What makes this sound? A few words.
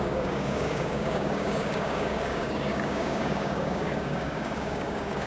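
horn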